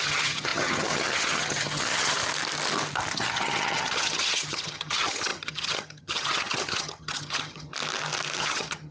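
Plastic packaging crinkling and rustling as small bags of diamond painting drills are handled, with irregular crackles throughout.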